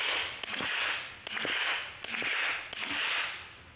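Five suppressed 9mm pistol shots from an FN 509 fitted with a JK Armament 155LT suppressor (a Form 1 solvent trap), firing 147-grain subsonic ammunition. The shots come about three-quarters of a second apart. Each is a sharp report followed by a fading echo.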